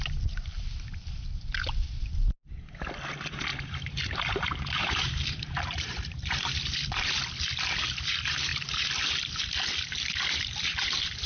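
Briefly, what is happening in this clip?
Sloshing and squelching in a shallow muddy puddle as bare feet and hands stir the mud and water, groping for catfish.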